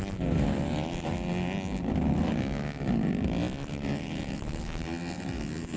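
Several modified underbone-engined (bebek modif) grasstrack motorcycles revving through a dirt corner, their overlapping engine notes rising and falling in pitch as they pass one after another.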